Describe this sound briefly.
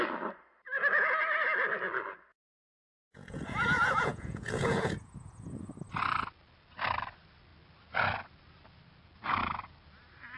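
Horse neighing: two long whinnies with a wavering pitch.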